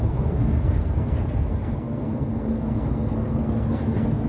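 Scania L94UA articulated bus's diesel engine running, heard from on board as a steady low rumble, with a steady hum that comes in about two seconds in.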